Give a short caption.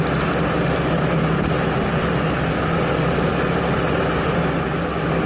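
Steady low hum over a soft hiss, unchanging throughout.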